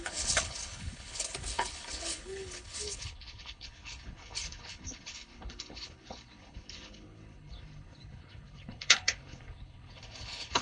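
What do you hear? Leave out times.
A steel ladle stirring and knocking against a pot of vegetables frying over a wood fire, with sharp knocks now and then.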